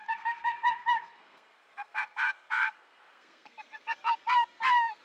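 Waterfowl honking: three runs of short, nasal, pitched honks, about four a second, with short pauses between the runs, the last honk drawn out and falling.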